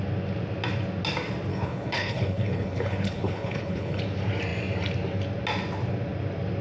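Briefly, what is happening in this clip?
Wooden spatula stirring diced vegetables in a cream and cheese sauce in a nonstick frying pan: irregular scrapes and knocks against the pan over a steady low hum.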